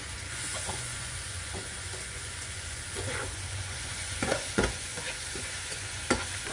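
Sliced pork sizzling in a nonstick frying pan, stirred with a spatula that scrapes and knocks against the pan several times in the second half.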